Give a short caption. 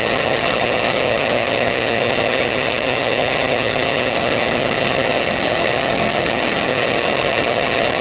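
Racing cage kart's engine running hard at steady high revs, heard from on board.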